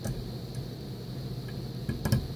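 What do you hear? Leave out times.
Small sharp metallic clicks and ticks at irregular intervals as a lock pick works the serrated pins of a Mul-T-Lock Interactive cylinder held under tension, with a few louder clicks standing out among the fainter ones.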